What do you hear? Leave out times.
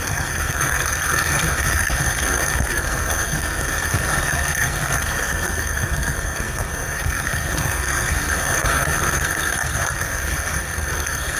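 Mobility scooter driving over rough, overgrown ground: a steady high whine from its electric drive over a low rumble, with scattered knocks and rattles as it jolts along.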